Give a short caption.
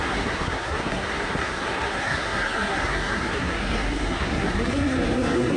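Container freight train behind an electric locomotive passing at speed: a steady rush of steel wheels on rail.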